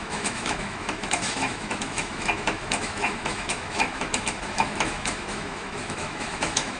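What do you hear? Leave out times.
A hydraulic bottle-jack press pressing a new ball bearing onto an electric motor's rotor shaft.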